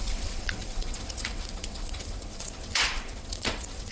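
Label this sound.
flamenco footwork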